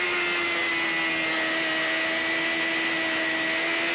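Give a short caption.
Racing sportbike engine heard from on board, running hard at high revs.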